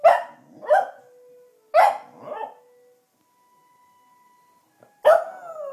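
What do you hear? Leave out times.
Black Cocker Spaniel giving four short barks in two quick pairs.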